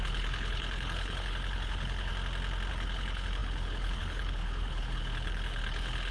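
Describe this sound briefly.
Renault Mégane 1.5 dCi four-cylinder diesel engine running steadily, heard from beneath the car by the turning driveshaft.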